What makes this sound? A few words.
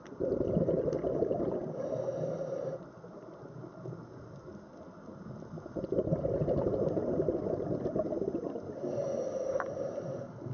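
scuba bubbles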